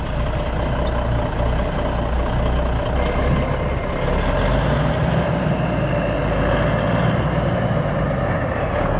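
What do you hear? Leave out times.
Six-cylinder turbo diesel engine of a 1982 Western Star 4964-2 dump truck running steadily at idle.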